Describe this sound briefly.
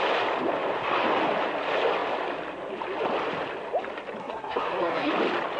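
Hippos calling in low, irregular bursts amid sloshing, gurgling water.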